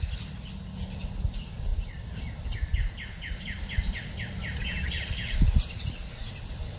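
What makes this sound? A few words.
bird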